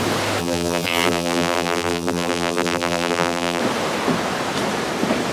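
River water rushing under the bridge, a steady, even hiss. A brief high squeak about a second in.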